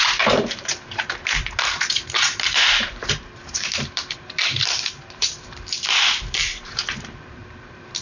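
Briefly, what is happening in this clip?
Crisp green leaves and stalks being snapped and torn off a head of cauliflower by hand.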